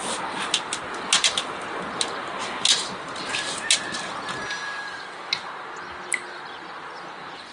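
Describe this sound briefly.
Wood fire crackling in a metal stove, sharp pops over a low rush.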